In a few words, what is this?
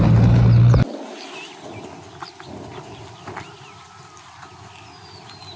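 birds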